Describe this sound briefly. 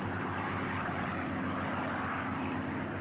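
Several piston-engined WWII fighters, Spitfires and Messerschmitts, flying overhead together: a steady engine and propeller drone that holds level throughout.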